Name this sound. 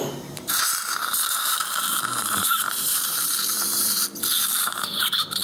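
dental drill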